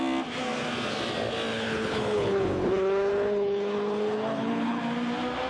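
A Ford Escort Mk2 race car's engine revving hard as the car accelerates uphill past the camera. The pitch climbs, dips briefly about three seconds in, then climbs again.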